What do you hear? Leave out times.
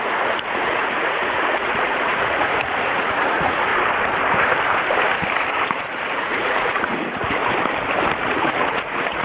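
Shallow stream water rushing steadily close by, with a few faint knocks.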